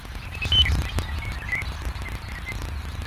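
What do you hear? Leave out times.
Outdoor ambience: a low wind rumble on the microphone, with small birds chirping now and then.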